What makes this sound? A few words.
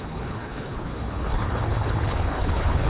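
tree sparrow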